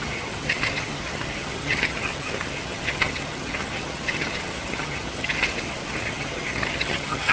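Footsteps of a hiker walking on an asphalt road: soft, irregular scuffs and crunches, a few a second.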